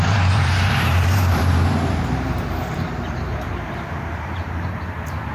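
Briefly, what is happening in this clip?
A motor vehicle driving past.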